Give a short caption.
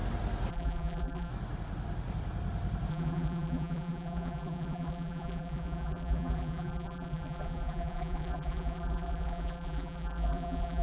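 Mercedes-AMG E63 wagon's twin-turbo V8 idling steadily.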